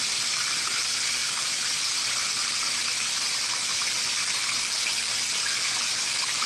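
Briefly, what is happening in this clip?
Running water.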